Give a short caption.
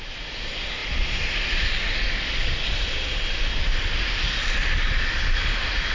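Steady hissing rush of a Starship prototype venting propellant vapour on its launch stand as propellant loading finishes in the final minutes of countdown, with a low rumble underneath.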